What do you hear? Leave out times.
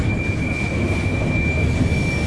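Loaded freight flatcars rolling past on the rails: a steady heavy rumble and clatter of wheels on track.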